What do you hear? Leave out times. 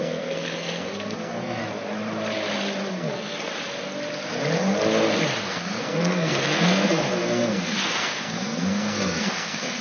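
Jet boat engine revving up and down over and over as the boat runs and turns hard on the river, its pitch rising and falling in repeated swells.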